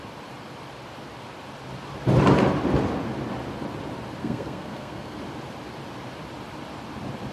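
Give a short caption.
Rain falling steadily.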